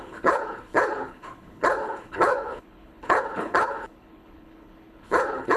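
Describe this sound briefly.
A dog barking over and over in quick runs of several barks.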